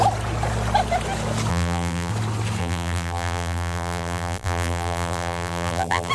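Pool bubbler jet splashing and churning as a golden retriever bites into the spray, over a steady low hum. A few short rising squeaks sound near the start and again about six seconds in.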